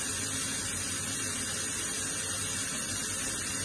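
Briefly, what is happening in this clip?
Water running steadily from a bath tap into a tub.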